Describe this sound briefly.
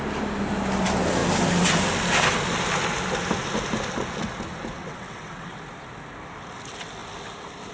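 A car drives over a railway level crossing on a wet road.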